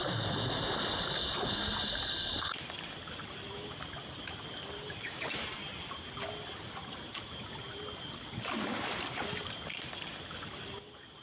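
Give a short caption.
Steady chorus of forest insects: sustained high buzzing tones at several pitches, its mix changing abruptly a few times. A couple of sharp clicks and a few brief splash-like swishes stand out above it.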